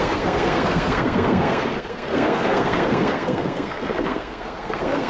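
Water splashing and rushing as a pod of dolphins porpoises through choppy sea, swelling and easing a few times.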